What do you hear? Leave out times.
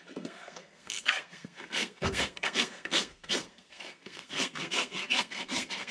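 A farrier's rasp filing down a horse's bare hoof, in runs of quick back-and-forth scraping strokes broken by short pauses.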